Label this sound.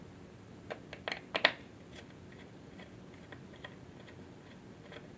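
hard drive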